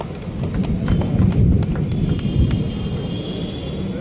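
Scattered sharp clicks at an uneven pace, over a low rumble that swells between about one and three seconds in.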